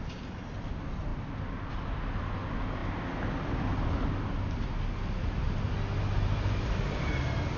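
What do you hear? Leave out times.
Street traffic: a car passes by on the road beside the sidewalk.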